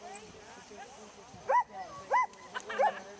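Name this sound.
dog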